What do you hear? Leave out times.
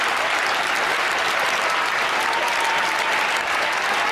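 Large stadium crowd applauding and cheering, a loud, steady wash of clapping, with single voices calling out over it now and then.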